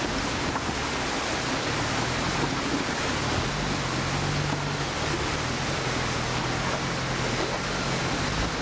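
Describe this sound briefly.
Steady loud rush of a shallow rocky creek.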